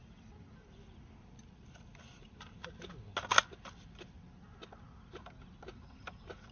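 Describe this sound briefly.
Scattered sharp metallic clicks of rifle cartridges and magazines being handled.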